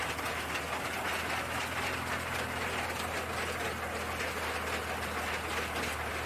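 Engine-driven sugarcane crushing mill running steadily as cane is fed through its rollers: a constant low engine hum under the grinding noise of the gears and rollers.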